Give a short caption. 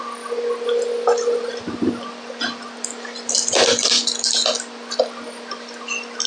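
A knife scraping and cutting at packing tape and cardboard on a shipping box.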